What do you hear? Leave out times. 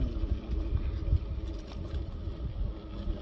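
A Traxxas TRX-4 RC crawler's Hobbywing Fusion Pro 2300kV brushless motor and two-speed gearbox whining steadily at crawl speed as the truck climbs over rock, over a low rumble.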